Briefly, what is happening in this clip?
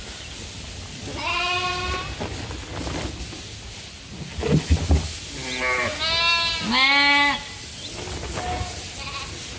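Sheep bleating.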